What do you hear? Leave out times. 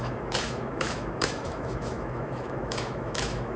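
A deck of tarot cards being shuffled by hand: a steady run of soft, irregular card clicks and flicks, with a few sharper snaps standing out.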